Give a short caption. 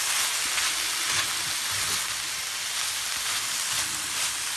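Baby spinach and vegetables frying in a hot non-stick pan.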